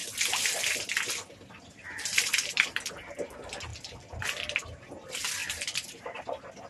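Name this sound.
water splashing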